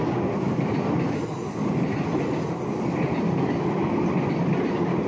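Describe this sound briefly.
A Japanese level-crossing warning bell rings steadily.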